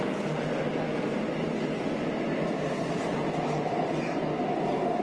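Seoul Line 3 subway train running, heard from inside the car by the gangway between cars: a steady rumble and rush of wheels on track. A faint steady whine joins in the second half, and there is a sharp clunk just before the end.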